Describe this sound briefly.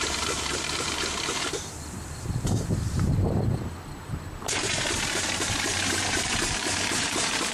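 Compressed-air-foam backpack unit discharging pepper-spray foam from its nozzle: a crackling, spitting hiss in two bursts.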